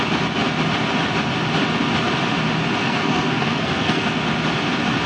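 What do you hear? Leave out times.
Cabin noise inside a Yak-42D airliner climbing after takeoff: the steady roar of its three tail-mounted Lotarev D-36 turbofans, with several steady whining tones on top.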